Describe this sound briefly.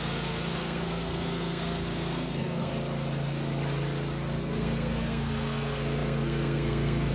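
A hose jet spraying water onto a wet concrete floor, with a steady motor hum running underneath.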